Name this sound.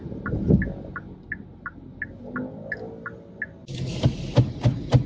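car horn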